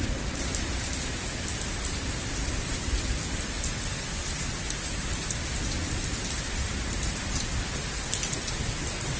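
Heavy rain falling steadily during a thunderstorm, with many sharp drop ticks close to the microphone and a low rumble underneath.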